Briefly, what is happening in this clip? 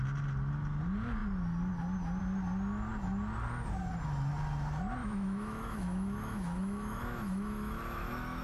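Mercedes W124 300TD's tuned OM606 straight-six diesel under hard acceleration, its engine note climbing and dropping back again and again through the gears.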